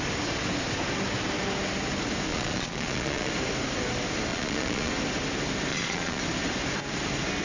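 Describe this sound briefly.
Small diesel compact tractor engine running steadily while it drags a heavier tractor, whose clutch is stuck, on a chain.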